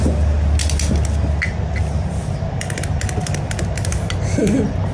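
Clockwork of a wind-up toy chick clicking as it is wound and set going: a scatter of sharp, irregular clicks.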